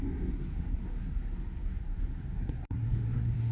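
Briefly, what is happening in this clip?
Street traffic.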